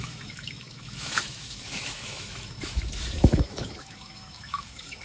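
Stream water sloshing and splashing softly as a mesh net trap is handled in it, with one dull low thump about three and a half seconds in.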